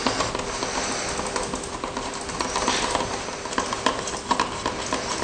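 Screwdriver backing screws out of a Hayward pool vacuum's plastic housing: a steady, dense scratchy rasp of many fine ticks.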